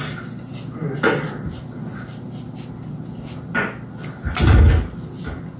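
Clicks and knocks of a Minelab Equinox 800 metal detector's shaft sections being handled and slid together, with one heavy thump about four and a half seconds in.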